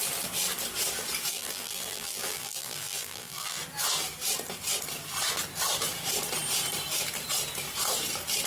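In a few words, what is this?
spatula stirring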